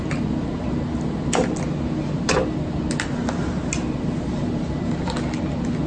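Scattered light clicks and ticks of someone eating close to the microphone, the two loudest about one and a half and two and a half seconds in, over a steady low hum.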